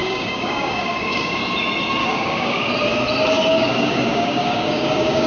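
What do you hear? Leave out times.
Auckland AM-class electric multiple-unit train at a station platform.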